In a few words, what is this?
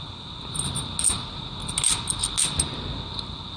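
coins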